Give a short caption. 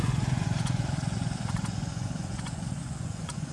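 A motor vehicle engine running by.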